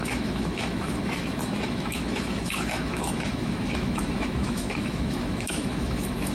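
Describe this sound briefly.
A person chewing a mouthful of crisp corn tostada topped with shrimp ceviche.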